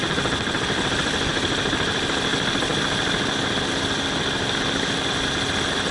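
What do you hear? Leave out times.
Camera drone's motors and propellers running in a steady hover, heard from the drone itself: a constant high whine over a lower hum.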